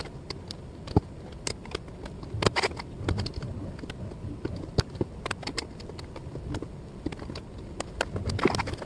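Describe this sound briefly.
Thin wooden jigsaw puzzle pieces clicking and tapping faintly on a tabletop as they are picked up and fitted, in scattered light taps.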